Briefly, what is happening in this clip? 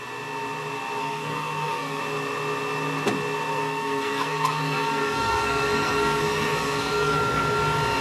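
A 3D printer running: its stepper motors hum and whine in several steady tones that shift pitch now and then.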